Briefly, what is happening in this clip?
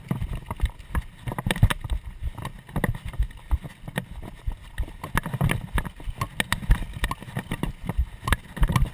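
Mountain bike ridden fast over a dirt forest trail: a constant run of irregular knocks and rattles as it jolts over bumps, over a steady low rumble of tyres and wind.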